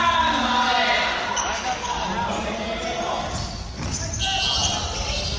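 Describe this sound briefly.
Basketball bouncing on a hardwood gym floor, with players' voices ringing out in a large, echoing gymnasium.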